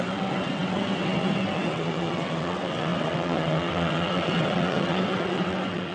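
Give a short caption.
Steady low hum of boat-racing outboard engines running in the distance.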